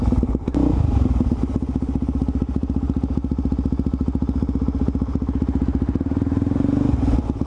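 Single-cylinder four-stroke engine of a Suzuki DR-Z400SM supermoto running under throttle at steady revs, heard from the rider's helmet, with a thump about half a second in; the note changes near the end.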